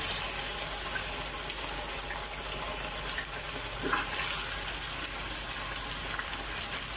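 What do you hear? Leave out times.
Pork pieces sizzling steadily as they fry in oil in a pan, with a few faint clicks as more pieces are laid in.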